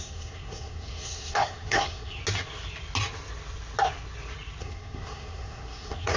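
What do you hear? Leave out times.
Metal spatula stirring chicken pieces in sauce in a metal wok: about ten sharp, irregular knocks and scrapes of metal on metal over a steady sizzle of frying.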